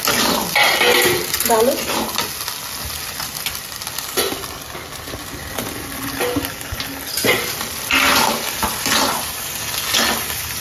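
Metal spatula stirring and scraping mushroom chilli around a metal kadhai, in irregular strokes over a faint sizzle of frying. The loudest scrape comes about eight seconds in.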